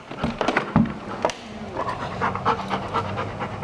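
Dog panting in quick, repeated breaths, with a faint low steady hum coming in behind it about halfway through.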